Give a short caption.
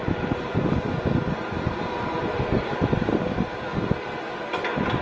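Steady rushing background noise, like a fan or air conditioning.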